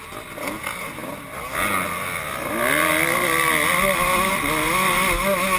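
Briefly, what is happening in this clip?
Kawasaki KX125 two-stroke single-cylinder motocross engine revving up and down repeatedly as the bike is ridden hard, its pitch rising and falling with the throttle and gear changes.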